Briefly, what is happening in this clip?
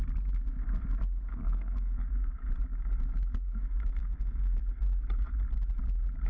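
Wind buffeting the camera microphone of a moving bicycle, with knobbly-tyre rumble on the rough, muddy track and many small clicks and rattles from the bike.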